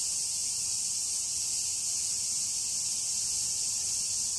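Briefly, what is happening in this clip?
A dense summer chorus of cicadas.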